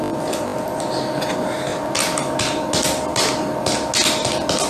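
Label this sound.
clicks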